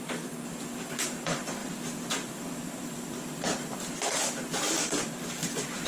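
Plastic egg-incubation containers being handled and set down inside a plastic tub: a few sharp knocks and rattles, the loudest about three and a half seconds in, over a steady low hum.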